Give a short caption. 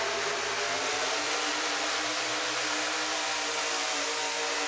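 Hot rod pulling tractor engine running hard at high revs under load while dragging a pulling sled, its note wavering slowly as the load changes.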